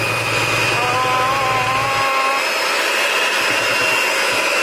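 Electric hand mixer running steadily, its beaters whirring through cake batter in a plastic bowl.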